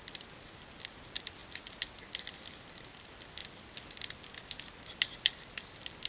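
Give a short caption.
Campfire of stacked split wood crackling as it catches.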